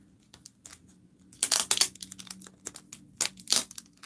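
Clear plastic wrapper on a pack of mini photo cards crinkling and tearing as it is picked open by hand: a string of short crackles with two louder bursts, one around the middle and one near the end.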